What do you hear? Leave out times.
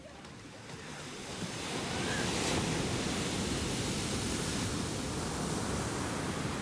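Ocean surf on a sandy beach: a large wave breaks close to shore.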